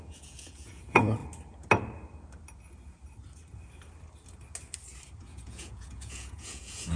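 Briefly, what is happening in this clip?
Rear differential ring gear being rolled by hand against the pinion, the gear teeth rubbing with several sharp clicks and knocks as the gears turn and the hand shifts its grip. The gears are being rolled through marking compound to print the tooth contact pattern on the loaded side, as part of setting backlash during a rebuild.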